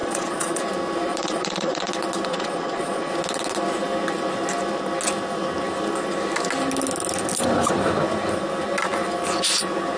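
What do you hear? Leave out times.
Knife tip tapping and scraping at a raw eggshell to pierce a small hole.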